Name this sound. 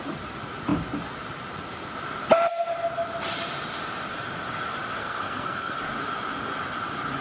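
steam locomotive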